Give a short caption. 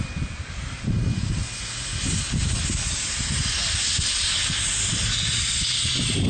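Steam locomotive letting off steam.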